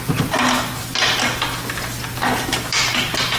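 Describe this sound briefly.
Hands working parts into a crowded engine bay: scattered light clicks and knocks of plastic and metal parts.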